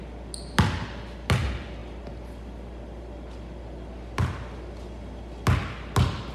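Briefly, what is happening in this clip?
Basketball bouncing on a hardwood gym floor: six sharp bounces with uneven gaps, some in close pairs, each ringing briefly in the large gym.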